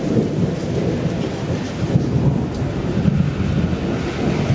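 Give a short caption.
Thunder rumbling over steady rain.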